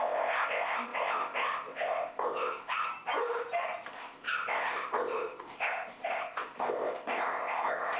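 A dog barking over and over, about two barks a second without a break.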